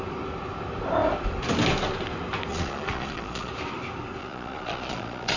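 Wall extractor fan running with a steady hum, broken by a dull thump about one and a half seconds in and a sharp click near the end.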